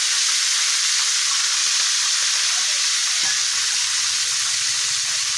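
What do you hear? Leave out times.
Small whole frogs frying in hot oil in an aluminium wok.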